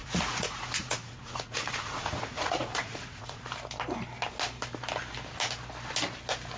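A rolled diamond-painting canvas being pressed and smoothed flat by hand on a table: irregular soft rustles and light crackles of the stiff sheet.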